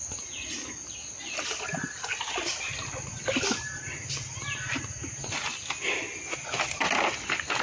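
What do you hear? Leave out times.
Crinkling and rustling of a foil sachet being handled and opened over a spray barrel, with scattered small plastic clicks.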